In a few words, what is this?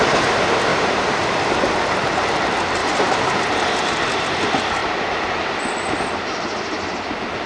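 train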